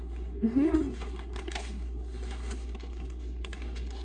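Light, scattered clicks and rustling from keychains on cardboard backing cards being handled, with a short laugh about a second in. A steady low hum runs underneath.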